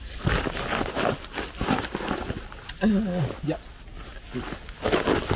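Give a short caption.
Footsteps and handling noises on dirt ground.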